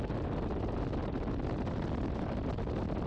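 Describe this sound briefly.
Steady wind rush on the camera's microphone on a moving motorcycle, with the bike's running and road noise blended beneath it.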